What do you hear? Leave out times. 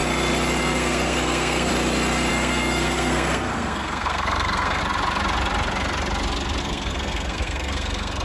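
Kohler gasoline engine of a Woodland Mills HM122 band sawmill starting abruptly and running steadily.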